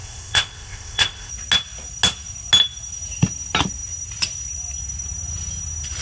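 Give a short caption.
Hand hammer striking red-hot steel on an anvil while forging a wangkil (small weeding hoe) blade, each blow with a short metallic ring.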